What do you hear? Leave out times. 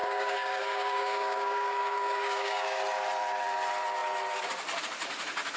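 Steam locomotive 3801, a C38 class Pacific hauling a passenger train, approaching and growing steadily louder.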